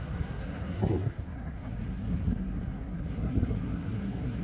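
A vehicle driving slowly over a rough track: a steady low rumble of engine and tyres, heard from inside with the window open. There is a brief thump about a second in.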